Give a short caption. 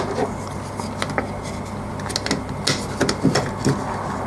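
Scattered light clicks and taps of clear acrylic case panels being handled and pressed onto an oscilloscope kit's circuit board.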